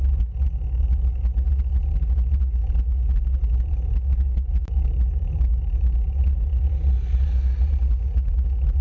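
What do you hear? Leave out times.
Wind buffeting the microphone of a handlebar-mounted camera on a moving road bike: a loud, steady, fluttering low rumble.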